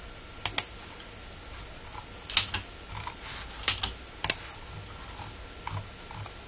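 Irregular sharp clicks from a computer mouse and keyboard, some in quick pairs and some single, with fainter clicks between, over a low steady background hum.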